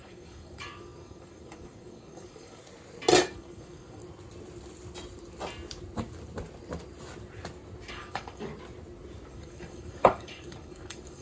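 A few sharp clinks and knocks at a wood-fired cooking stove with a metal pot on an iron grate. The loudest comes about three seconds in and another near the end, with fainter ticks between them over a faint steady hum.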